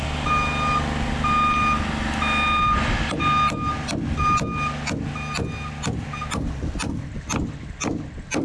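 A hammer driving nails into the wooden truss-to-post joint, sharp even blows about twice a second starting about two and a half seconds in. Under it a machine's warning beeper sounds about twice a second over a steadily running engine.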